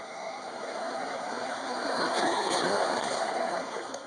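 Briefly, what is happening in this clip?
Creek water running steadily.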